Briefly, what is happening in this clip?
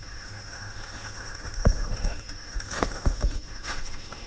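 Closed-face spincast fishing reel cast and cranked during a retrieve, with scattered knocks from handling the rod in the boat, over a steady high drone of crickets.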